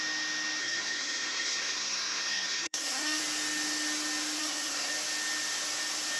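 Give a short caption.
Handheld electric cold fogger (ULV disinfection sprayer) running continuously, its motor and fan giving a steady loud blowing noise with a constant hum and whine as it sprays a fine mist.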